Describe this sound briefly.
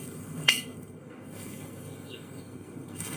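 Steel slotted spoon stirring dry, crisp poha chivda in a large steel plate: the flakes and nuts rustle and the metal scrapes.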